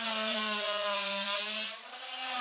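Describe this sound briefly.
ShopSeries oscillating multi-tool with a flush-cut blade undercutting a wooden door casing, running as a loud buzzing whine.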